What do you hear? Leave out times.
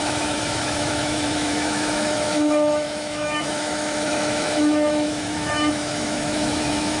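CNC wood-carving router running and cutting wood.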